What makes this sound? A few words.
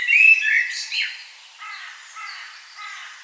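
bird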